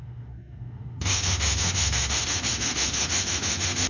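Sandpaper rubbed by hand along a round wooden dowel, a table leg, in rapid, even back-and-forth strokes. The scratchy sanding starts about a second in and stops abruptly near the end.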